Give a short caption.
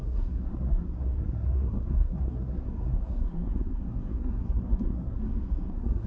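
Car interior road noise while driving: a steady low rumble of engine and tyres heard inside the cabin.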